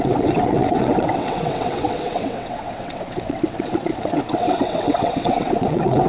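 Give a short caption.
Scuba regulator breathing heard underwater.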